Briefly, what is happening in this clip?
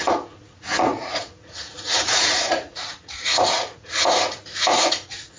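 Kitchen knife slicing peeled apples on a plastic cutting board.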